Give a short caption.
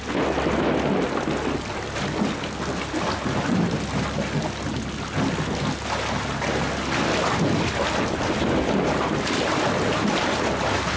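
Heavy rain with thunder rumbling.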